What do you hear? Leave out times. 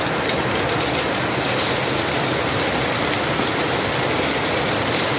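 Catfish pieces frying in hot oil in a wok, the oil sizzling steadily with fine crackles. This is plain hot oil before any flour is added to calm it.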